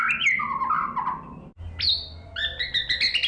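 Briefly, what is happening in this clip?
White-rumped shama (murai batu) singing loudly.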